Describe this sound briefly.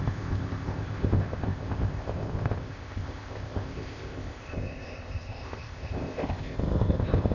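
Wind buffeting the microphone over the low, steady drone of a passing riverboat's engine, with river water washing against the foreshore.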